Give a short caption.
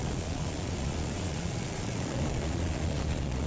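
Tunnel car wash heard from inside a van's cab.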